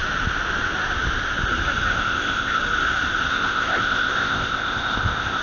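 Steady rushing hiss of a waterfall plunging off a sea cliff into the sea, heard from a boat close by.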